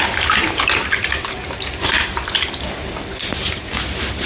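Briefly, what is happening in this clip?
Dog eating rice off a plastic lid: irregular chewing and mouth clicks.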